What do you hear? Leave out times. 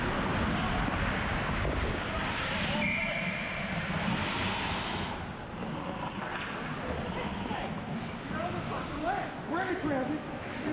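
Ice hockey in play heard from a helmet camera.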